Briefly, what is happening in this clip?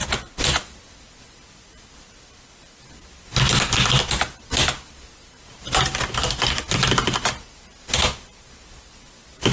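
Typing on a SteelSeries 6Gv2 mechanical keyboard with Cherry MX Black switches. Quick bursts of keystrokes come in short runs, each often ending in a single sharper key click.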